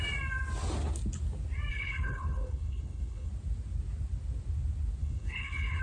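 A pet animal crying three times: short, high, meow-like calls that bend slightly down at the end, spaced a few seconds apart. A brief rustle or knock comes about half a second in.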